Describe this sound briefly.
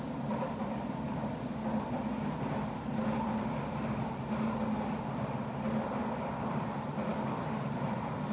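Toei Oedo Line linear-motor subway car heard from inside while running at steady speed: a constant rumble of wheels on rail with a steady low hum from the running gear.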